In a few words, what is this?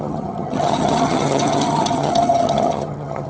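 sewing machine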